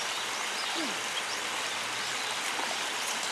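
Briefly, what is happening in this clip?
Steady rush of flowing water.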